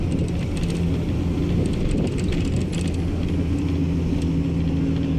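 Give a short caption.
Engine drone and road noise of a moving road vehicle, a steady low hum that shifts slightly in pitch, with faint scattered rattles.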